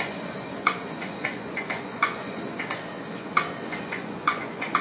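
Paintbrush dabbing and stroking on a stretched canvas: irregular light taps, about two a second.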